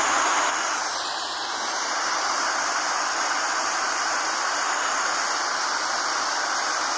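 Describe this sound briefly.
Steady rushing of falling water from a waterfall.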